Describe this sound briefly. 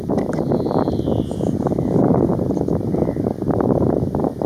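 Wind buffeting the microphone in gusts, with a bird calling now and then over it.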